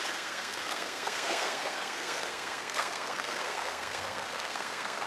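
Steady rain falling, an even hiss with a few faint ticks of drops.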